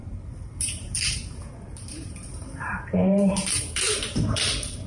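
Plastic bottle of orange soda being twisted open: short hisses of escaping carbonation and cap clicks, several in a cluster near the end, with a brief vocal sound about three seconds in.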